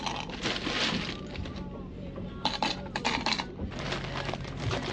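Ice cubes clattering and clinking as they are dropped into a drinking cup, in several short bursts, with a plastic bag of ice rustling.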